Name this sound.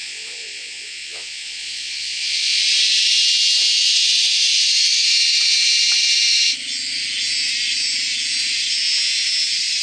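insects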